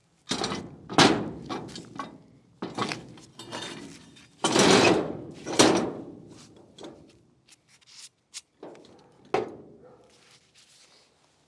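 Steel truck-bed crane parts being handled and set down on a steel diamond-plate trailer deck: a series of thunks, clanks and scrapes, with a longer scrape about four seconds in and a last knock about nine seconds in.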